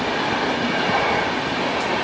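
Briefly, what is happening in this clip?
Indian Railways WAP-7 electric locomotive sounds a horn blast.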